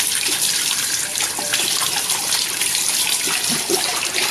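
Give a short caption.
Water running steadily and splashing in a plastic tub as a dog is rinsed of tick-and-flea shampoo by hand.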